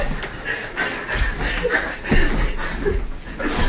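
Two people scuffling on a bed: rustling bedding and clothes, a few dull bumps, and short snatches of laughter and breathing.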